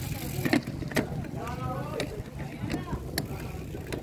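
Bicycle riding along a wet concrete road, heard from the handlebar: a steady rush of tyres and wind broken by about six sharp knocks and rattles over bumps. A voice is heard briefly about halfway through.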